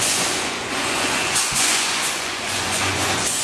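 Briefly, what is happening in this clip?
Automatic rebar mesh welding machine running: steel bars and machine parts clanking and rattling over and over, with a low hum that comes and goes.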